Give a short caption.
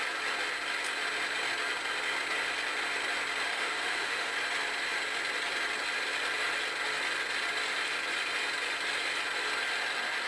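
Milling machine spindle driving a Tapmatic 30X automatic reversing tapping head: a steady mechanical whir of spindle and tapping-head gearing as a form tap cuts and backs out of small threaded holes in stainless steel.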